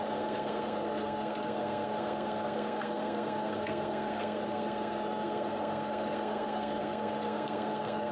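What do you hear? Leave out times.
Dog eating from a stainless steel bowl, with faint scattered clicks and licks. A steady hum runs underneath and is the loudest sound.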